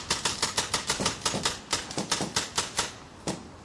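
Paintball markers firing a rapid string of sharp pops, about six a second, for about three seconds, then a single shot a moment later.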